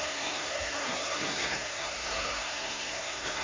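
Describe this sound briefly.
Electric hand mixer running steadily, its beaters whisking whipped cream into a margarine and custard filling in a plastic bowl.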